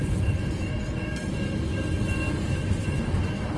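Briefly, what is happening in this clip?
Freight train's container wagons rolling past a level crossing: a steady heavy rumble and clatter of wheels on rail.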